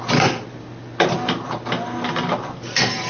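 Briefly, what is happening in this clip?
Laserdisc player's laser carriage flipping from side A to side B, driven through gearing by the same motor that moves it back and forth.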